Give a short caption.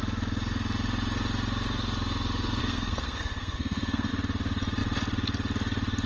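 ATV engine running steadily at low speed over loose rock.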